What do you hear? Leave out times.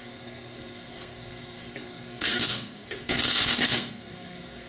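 Wire-feed welder laying short tack or stitch welds on sheet-steel patch pieces.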